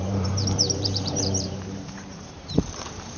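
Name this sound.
bird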